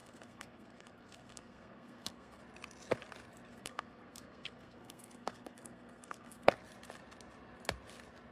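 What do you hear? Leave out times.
Homemade paradichlorobenzene moth bar crushed and crumbled by hand: crisp crunching and crackling of the crystals in several bursts.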